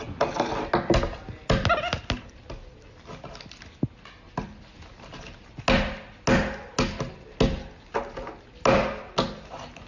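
Pink plastic cups knocked and set down on a wooden floor by a capuchin monkey handling them: a series of about a dozen sharp knocks, the loudest between about five and nine seconds in.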